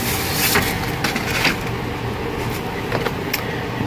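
Paper and card being handled and slid off a stack: soft rustling with a few light clicks and taps, over a low steady room hum.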